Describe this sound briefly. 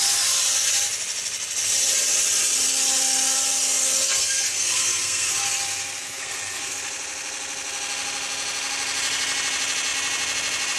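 Sawmill saw cutting lengthwise through a teak log.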